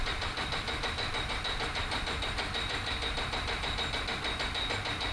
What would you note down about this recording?
Construction noise, Binaural recordings, Zoom H4n+ Soundman OKM II ( SoundMap2014016 -20)